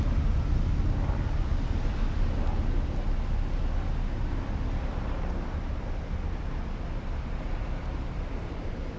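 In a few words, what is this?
police cars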